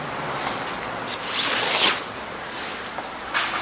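A classical guitar being pulled out of a padded fabric gig bag: fabric rubbing and handling noise, with a short zip-like sweep about two seconds in.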